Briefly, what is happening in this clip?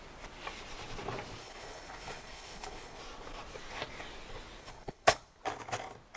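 Olivetti Lettera 22 manual portable typewriter.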